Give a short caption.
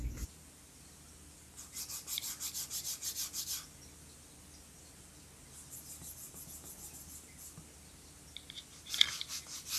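A hand rubbing back and forth over the aluminium palm rests of a space grey 2020 MacBook Pro and a silver 2015 MacBook Air, in several short, faint bouts of quick strokes with pauses between. The two finishes sound different: the Pro's surface sounds as if it has a different kind of coating.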